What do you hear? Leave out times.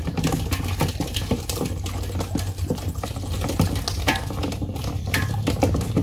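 Irregular splashing and slapping in shallow muddy water as stranded fish flap and a person wades through the mud grabbing them by hand, over a low steady rumble.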